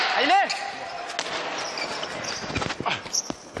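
Hard jai alai ball striking the fronton wall and floor during a rally: one sharp crack a little over a second in, then a few lighter knocks around three seconds in. A long drawn-out shout rises and falls near the start.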